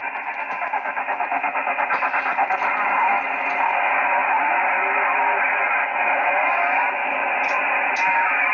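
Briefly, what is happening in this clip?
Yaesu FT-847 transceiver's speaker receiving single-sideband from the LUSEX LO-87 satellite's linear transponder: a steady, narrow-band hiss, which is the noisy transponder, with a weak, distorted SSB voice from the other station coming through it.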